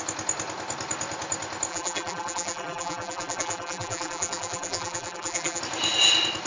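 Single-cylinder diesel engine of a portable concrete mixer running steadily with an even, fast chugging of about eight or nine beats a second. A short high-pitched squeal sounds about six seconds in.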